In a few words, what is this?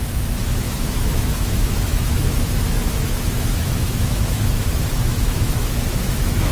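background noise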